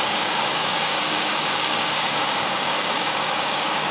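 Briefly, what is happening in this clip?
A John Deere 9410R tractor's engine runs steadily while the Brent 1082 grain cart's auger unloads shelled corn into a semi trailer, with a rushing hiss.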